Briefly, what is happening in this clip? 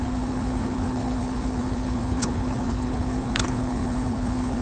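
A steady mechanical hum with a constant low tone over a background rumble, broken by scattered light clicks and taps of a hand tool working wires at the compressor terminals.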